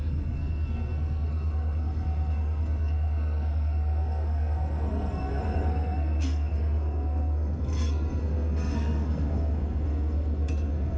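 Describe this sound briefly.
Freight train of hopper cars rolling past with a loud, steady low rumble.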